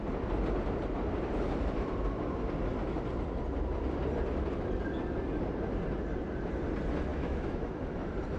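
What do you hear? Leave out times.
A #6 subway train running on the elevated line over Westchester Avenue.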